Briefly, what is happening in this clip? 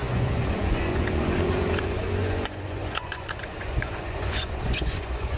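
Clear plastic blister packaging clicking and crackling as it is handled.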